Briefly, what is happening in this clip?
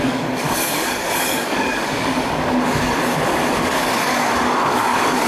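SBB passenger train pushed by an Re 460 electric locomotive rolling slowly over station points.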